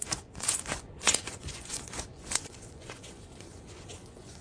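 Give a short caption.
White slime full of foam beads being pressed and squeezed by fingers.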